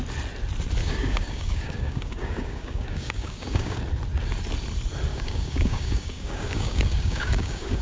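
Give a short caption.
Mountain bike rolling over rough forest singletrack: tyres crunching over dirt and roots, with frequent sharp knocks and rattles from the bike, over a steady low wind rumble on the microphone.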